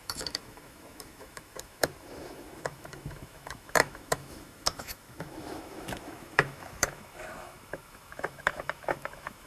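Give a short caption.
Irregular sharp clicks and light metal taps from a hand tool tightening the screws that hold a new friction pack in an RS800 CVT transaxle.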